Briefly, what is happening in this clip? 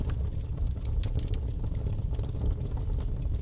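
Fire burning, with a steady low rushing noise and frequent sharp crackles and pops.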